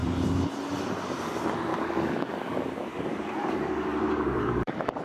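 Car engine running at low revs with a deep exhaust rumble that drops away about half a second in, leaving a steadier engine note; a brief break near the end.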